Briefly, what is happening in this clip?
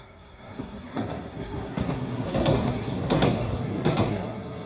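Hiroden 5000-series Green Mover articulated tram passing.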